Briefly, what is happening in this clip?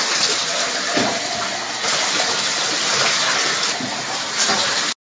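Water running and splashing in a bathtub while a raccoon is washed.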